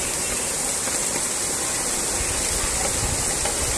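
Light rain falling steadily: a soft, even hiss with no distinct drops.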